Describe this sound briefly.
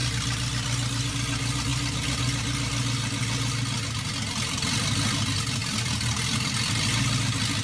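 Ford flathead V8 with Ardun overhead-valve heads and a SCoT supercharger, running steadily just after starting, with a couple of slight swells in the engine note late on.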